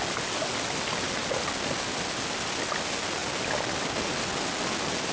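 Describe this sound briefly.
Steady watery hiss of shallow sea water heard through a submerged camera, with a few faint scattered clicks and pops.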